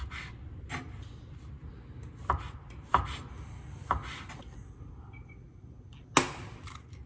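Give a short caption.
Kitchen knife slicing button mushrooms on a wooden cutting board.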